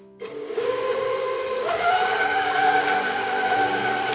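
Electric stand mixer motor switched on about half a second in, its flat paddle beating a stiff mass of steamed glutinous rice into mochi. Its steady whine steps up in pitch about two seconds in as the speed is raised, and it shuts off just before the end.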